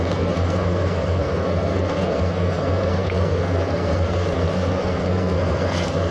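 A swarm of hornets buzzing in a steady drone around their paper nest while it is being pulled apart, the colony stirred up by the disturbance. A couple of faint clicks sound as the comb is handled.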